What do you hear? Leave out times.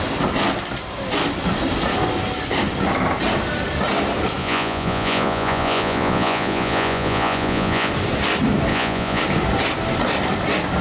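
A steam-hauled passenger train pulls out past the listener with its steam locomotive working. Regular beats come closer together as it gathers speed, over a steady hiss and the rumble of the carriages.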